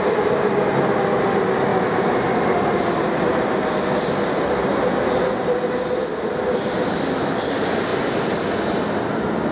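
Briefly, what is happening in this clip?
Madrid Metro Serie 5000 underground train running into the station and braking to a stop, growing louder as it arrives, with a whine that falls in pitch as it slows.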